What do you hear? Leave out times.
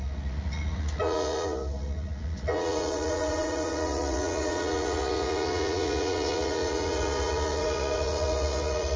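Norfolk Southern diesel freight locomotives rumbling steadily as they approach and pass.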